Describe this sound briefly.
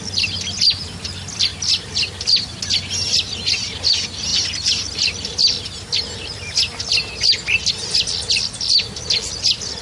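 Birds chirping.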